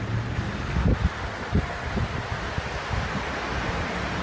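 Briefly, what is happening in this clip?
A steady outdoor wash of distant surf and road traffic.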